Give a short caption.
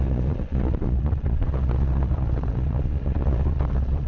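Wind buffeting the microphone and plastic sheeting flapping on the lift basket's rails, over the steady hum of a boom lift's engine.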